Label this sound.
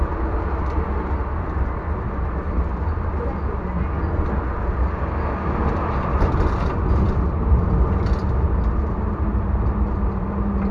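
tram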